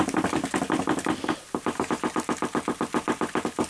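A cardboard egg crate shaken hard over a plastic tub, knocking rapidly at about ten knocks a second to shake Turkestan (red runner) cockroaches off it. The knocking pauses briefly about one and a half seconds in, then stops near the end.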